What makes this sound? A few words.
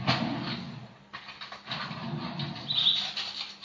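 aluminium foil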